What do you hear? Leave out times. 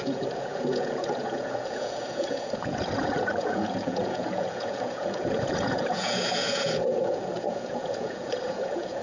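Scuba diver breathing through a regulator underwater.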